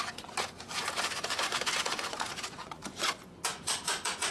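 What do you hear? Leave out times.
Rapid clattering and knocking of a Toyota Corolla's metal idle air control valve being shaken and knocked in a plastic tub of gasoline, done to knock carbon debris loose and free the sticking valve.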